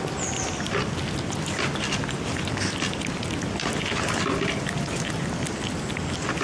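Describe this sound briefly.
Kittens eating dry cat food from a plastic tray: scattered small crunching clicks of kibble being chewed, irregular.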